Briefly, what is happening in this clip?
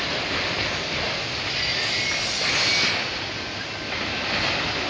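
Freight train of autorack car carriers rolling past slowly: a steady rumble and rattle of steel wheels on the rails.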